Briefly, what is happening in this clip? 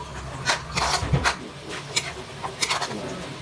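A spatula scraping and knocking against a wok while pork, liver and sliced hot dog are stirred, in irregular strokes.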